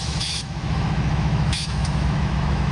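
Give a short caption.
Diesel locomotive engines running with a deep, steady rumble.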